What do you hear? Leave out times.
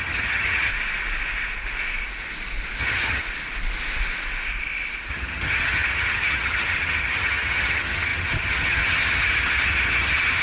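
Wind buffeting a helmet-mounted action camera's microphone, with the rumble and rattle of a mountain bike riding fast down a dirt trail, surging unevenly with a steady high buzz beneath.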